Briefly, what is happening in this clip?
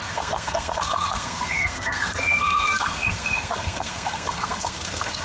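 Guinea pigs foraging in dry leaf litter and mulch: faint rustling and small crisp crunches of chewing on grass, with a few short high squeaks now and then.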